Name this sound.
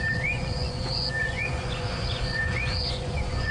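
bird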